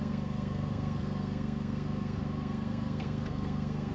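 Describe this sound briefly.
An engine idling steadily at one constant speed, a low even drone that never revs up or down.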